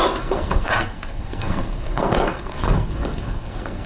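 Durian being pried open by hand: the spiky husk cracking and its fibrous inner pith tearing, with scattered clicks and rasps as the shell segments are pulled apart.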